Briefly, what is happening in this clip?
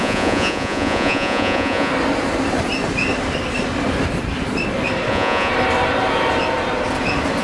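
A double-stack container train passing slowly, its steel wheels rumbling and clicking on the rails.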